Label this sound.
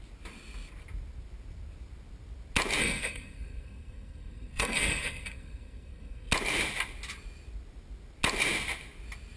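rifle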